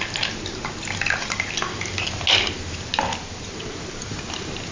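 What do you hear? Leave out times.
Water trickling and dripping as soaked dal is drained of its soaking water, soft and brief.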